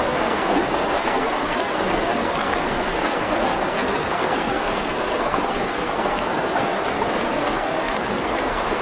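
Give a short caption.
Steady rain falling, an even unbroken hiss.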